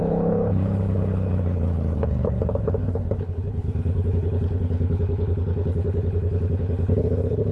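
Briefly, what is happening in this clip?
Yamaha R7's 689 cc parallel-twin engine through a TOCE full-system exhaust, under way: the pitch climbs under acceleration and drops sharply at each upshift, several times, with stretches of steady cruising in between.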